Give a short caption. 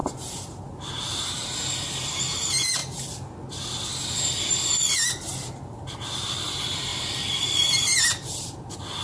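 Zongii alcohol marker's chisel tip rubbing across paper as it lays down black ink, stroke after stroke.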